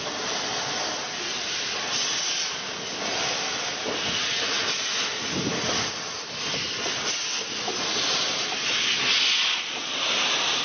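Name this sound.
steam locomotive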